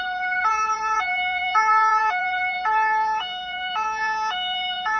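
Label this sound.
siren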